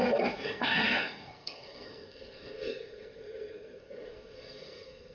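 A man breathing hard through the burn of a super-hot chip: a second of sharp, voiced huffs and groans, then one long breath out, then quiet with a faint steady hum.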